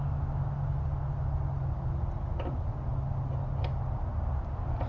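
Steady low hum with a few light metal clicks from the ATV's rear brake caliper being handled.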